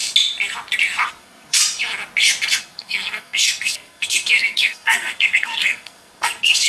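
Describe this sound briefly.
Pet budgerigar chattering.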